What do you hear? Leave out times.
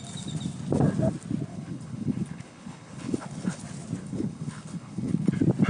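Dogs fetching a thrown rock on grass: irregular bursts of low noise.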